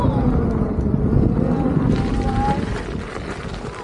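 Electric unicycle tyres rolling over a wooden plank bridge, with wind rushing over the microphone. About halfway through the sound turns to a gritty hiss as the wheels come onto loose gravel.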